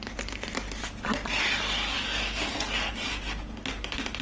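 Plastic toothbrush packaging rubbed and handled close to a microphone: a scratchy rubbing through the middle, then a few sharp clicks near the end.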